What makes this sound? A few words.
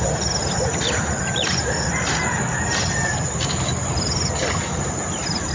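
sickle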